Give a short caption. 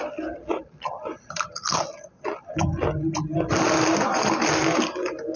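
Kurkure corn puffs being bitten and chewed: a run of sharp crunches.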